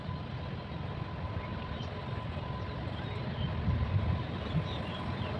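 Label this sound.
locomotive horn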